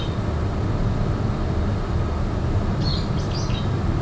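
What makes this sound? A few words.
bird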